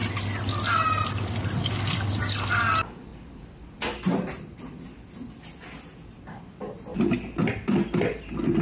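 Water running steadily, with a short call repeating a few times over it, then stopping abruptly about two and a half seconds in. Scattered knocks and clatters follow, loudest about seven and a half seconds in.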